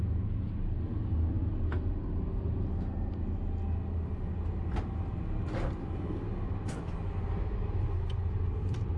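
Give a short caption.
Cabin running noise of a TGV Duplex high-speed train at speed: a steady deep rumble, with scattered sharp clicks and knocks.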